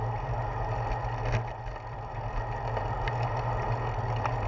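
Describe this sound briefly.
Steady rumble of wind and road vibration picked up by a handlebar-mounted GoPro Hero 4 on a bicycle rolling along a paved path, heaviest in the low end.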